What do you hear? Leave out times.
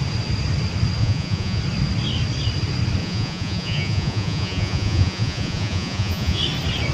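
Outdoor ambience: a steady low rumble and a thin steady high whine, with short bird chirps scattered throughout.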